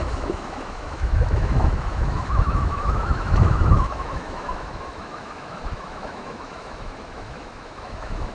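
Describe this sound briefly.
Wind buffeting the microphone.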